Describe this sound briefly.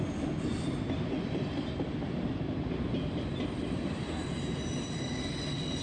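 Loaded autorack cars of a CSX freight train rolling past in a steady rumble of wheels on rail.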